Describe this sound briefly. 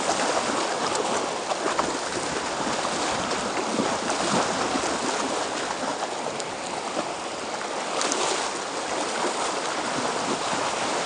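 Shallow surf washing and breaking around the camera: a steady rushing of waves and foam.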